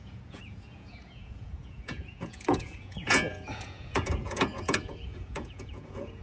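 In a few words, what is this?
wrench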